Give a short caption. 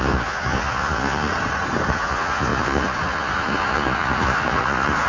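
Open safari canter (truck-bus) driving along a rough forest track.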